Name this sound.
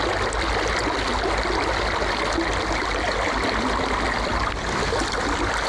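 river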